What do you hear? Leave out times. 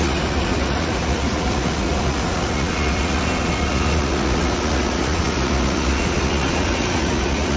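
Chocolate and sugar coating and polishing machinery running: a steady, even mechanical noise with a constant hum.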